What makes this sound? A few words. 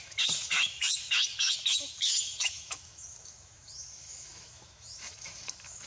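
animal call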